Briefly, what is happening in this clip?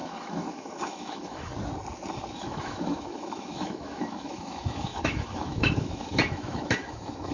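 Hand milking a cow into a plastic bucket: streams of milk squirting from the teats into the pail.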